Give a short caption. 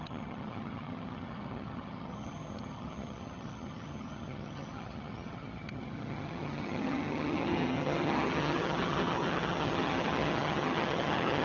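City road traffic: cars, vans, buses and a truck driving past.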